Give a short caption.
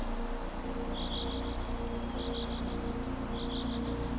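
Ambient soundscape: a steady low hum.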